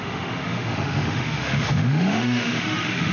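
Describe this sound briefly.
BMW G80 M3's S58 twin-turbo straight-six, fitted with aftermarket intakes and downpipes, being revved while the car stands still.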